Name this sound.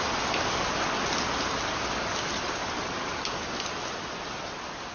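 rain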